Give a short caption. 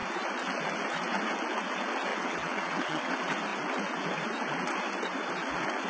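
Shallow rocky stream running, a steady even rush of water.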